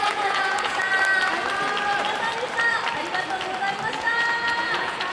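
Several high-pitched young voices calling out together in long held shouts, overlapping at different pitches, with scattered hand claps from the audience.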